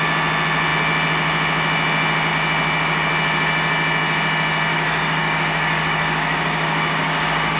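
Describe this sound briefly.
Fire engine's motor running steadily, a constant drone.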